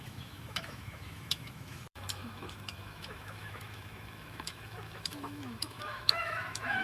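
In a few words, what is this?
rooster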